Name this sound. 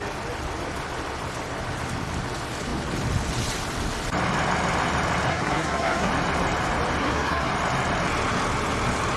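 road traffic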